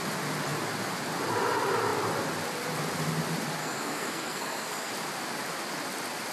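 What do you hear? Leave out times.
A steady hiss with a rain-like sound.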